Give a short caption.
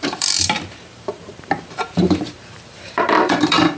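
Ratcheting wrench clicking in short bursts as it tightens the nut bolting a blade adapter to a riding-mower blade.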